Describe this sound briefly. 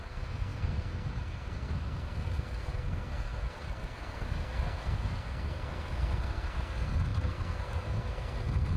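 Tractor engine running steadily with a steady whine, while wind buffets the microphone in gusts.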